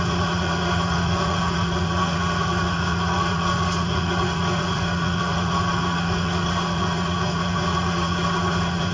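Steady machine hum with several held tones, unchanging throughout. A few faint soft ticks sound over it as leaves are pinched off blueberry softwood cuttings.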